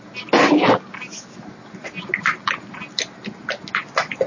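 A new plastic e-liquid bottle being unwrapped by hand: a sharp rustle of plastic packaging about half a second in, then a run of small crackles and clicks as the wrapping is picked off.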